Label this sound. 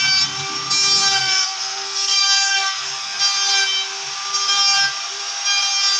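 router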